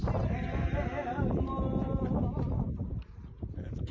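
A voice holding a few long, wavering notes with a wide vibrato, which fade out about three seconds in.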